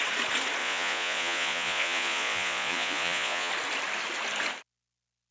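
Shallow stream running over stones, a steady rushing of water. It cuts off suddenly about four and a half seconds in, leaving silence.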